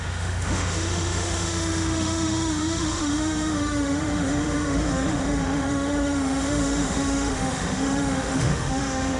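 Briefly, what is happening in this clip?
Shrimp trawler's engine droning steadily.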